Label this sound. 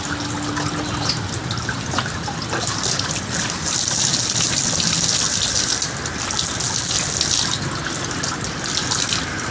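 running water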